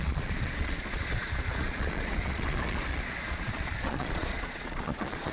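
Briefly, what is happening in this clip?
Wind rushing over the microphone and tyres rolling on a dirt trail as a mountain bike descends at speed, with a few light knocks from the bike.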